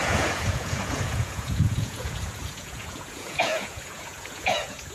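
Sea water washing and lapping over shoreline rocks: a soft steady hiss with low rumbles that eases after the first second. Two short sharp sounds stand out, about three and a half and four and a half seconds in.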